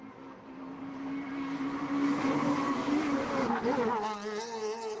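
Rally car's engine at high revs, growing louder as it approaches and passes close by about three and a half seconds in, its pitch dropping as it goes by and then running on steadier as it pulls away.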